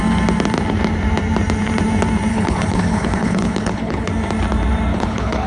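Fireworks display: shells bursting overhead in many irregular, overlapping bangs and crackles, over a steady low rumble.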